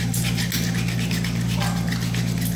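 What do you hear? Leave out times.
Kitchen knife cutting through a raw chicken on a wooden cutting board.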